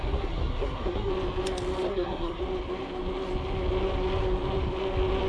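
Heavy bicycle riding along, with a steady droning hum from its rolling wheels and a low rumble underneath, and a brief high tick about one and a half seconds in. The rider takes the hum as a sign that the bike is not rolling easily.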